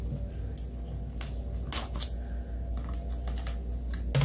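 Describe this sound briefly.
Scissors snipping at the tight plastic wrap on a Blu-ray case.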